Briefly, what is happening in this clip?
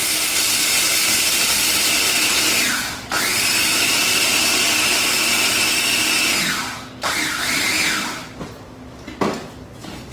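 Small electric food chopper grinding dry Honeycomb cereal into crumbs, run in three bursts.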